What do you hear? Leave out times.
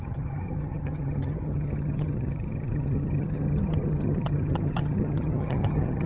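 Mountain bike riding on a paved trail, heard through a handlebar-mounted camera: a steady low rumble of tyres on asphalt with scattered small clicks and rattles.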